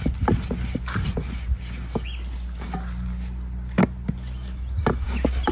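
Scattered sharp knocks and taps at irregular intervals, fewer in the middle and bunching up again near the end, over a faint low steady hum.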